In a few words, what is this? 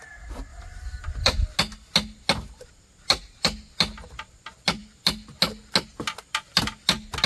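chopping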